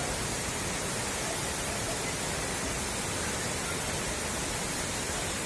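Muddy floodwater flowing fast over a road, a steady even rush of water noise.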